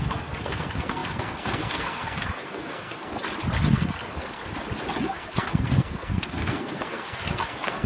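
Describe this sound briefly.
Gusty wind buffeting the microphone.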